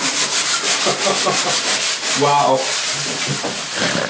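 Sandpaper on a hand-held pad rubbed quickly back and forth over a desk top, a rhythmic scratchy hiss of repeated strokes that stops shortly before the end.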